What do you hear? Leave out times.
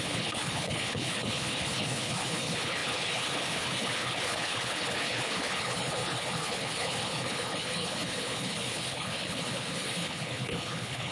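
Blade chopping into wood over a steady rushing hiss of water.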